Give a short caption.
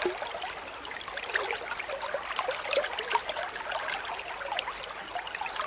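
A thin stream of water falling from a spout into a koi pond, trickling and splashing steadily.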